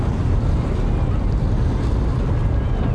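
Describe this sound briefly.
Wind buffeting the microphone over the wash of waves and a low boat rumble.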